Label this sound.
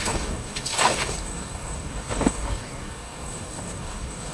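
water splash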